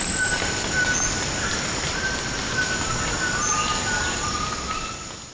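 Rainforest evening ambience: a steady high-pitched insect drone with a series of short whistled calls repeating every half second or so, fading out near the end.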